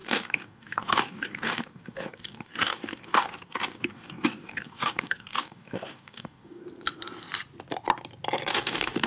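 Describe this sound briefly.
Close-miked biting and chewing of tanghulu, strawberries coated in a hardened sugar-syrup shell. The glassy candy coating cracks and crunches between the teeth in many sharp crunches, one after another.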